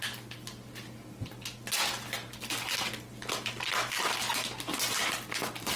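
A foil Upper Deck hockey card pack wrapper crinkling and being torn open by hand, in a run of short crackly bursts, with a faint low hum underneath.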